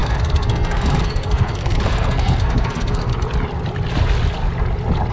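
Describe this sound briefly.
Wind buffeting the microphone aboard a sailboat under way, with a gusty rumble that rises and falls.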